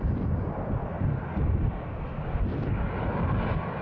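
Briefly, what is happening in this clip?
A high-wing twin-turboprop airliner running on the runway.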